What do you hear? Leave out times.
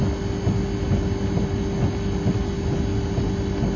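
Steady outdoor rumble with a constant hum, unbroken and with no sharp events.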